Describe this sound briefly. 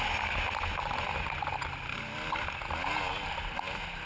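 Motocross bike engine revving up and down at race pace, its pitch rising and falling as the rider works the throttle and gears.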